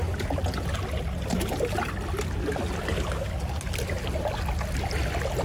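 Sea water lapping and trickling among shoreline rocks over a low steady rumble, with a few faint ticks.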